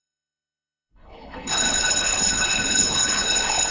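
An electric school bell ringing: a loud, steady, high ring that cuts in about one and a half seconds in. A room's background noise fades in just before it.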